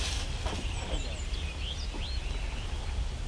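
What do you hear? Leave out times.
Distant birdsong: many short chirps and trills from several birds, over a steady low rumble, with a few faint knocks.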